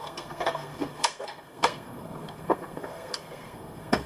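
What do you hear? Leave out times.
Irregular small clicks and clinks of hand tools and metal bolts as motorcycle fairing fasteners are undone and the plastic fairing is worked loose.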